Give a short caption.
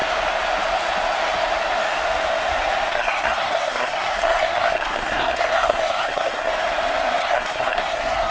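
Football stadium crowd noise.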